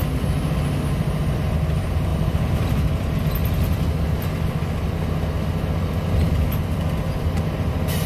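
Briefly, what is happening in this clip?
Scania L94UB single-decker bus running on the road, heard from inside the saloon.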